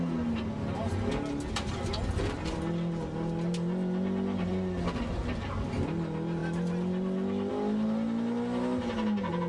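Toyota Corolla AE86 rally car's four-cylinder engine, heard from inside the cabin, revving hard under full throttle, its pitch climbing and then dropping back at each gear change. Sharp ticks and knocks sound over it, mostly in the first half.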